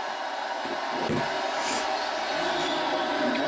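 A college football broadcast playing from a TV: a steady crowd din with a commentator's voice faintly under it, and one sharp knock about a second in.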